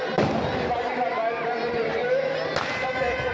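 Firecrackers going off inside a burning Dussehra effigy: two sharp bangs about two and a half seconds apart, the first the louder, over the chatter of a crowd.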